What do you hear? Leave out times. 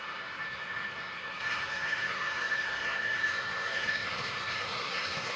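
MTH ES44AC GEVO model diesel locomotive's onboard sound system playing a steady diesel engine sound.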